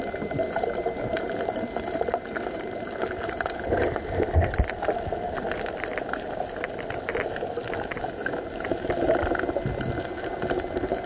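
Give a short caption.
Water heard through an underwater camera: muffled gurgling and bubbling, with a steady hum underneath and irregular knocks and thumps.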